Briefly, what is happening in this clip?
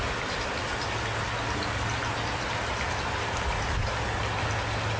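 Steady rain falling, a dense patter of drops hitting surfaces.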